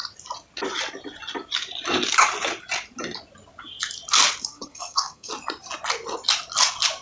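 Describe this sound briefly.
A person chewing and biting food close to the microphone: a steady run of small eating sounds.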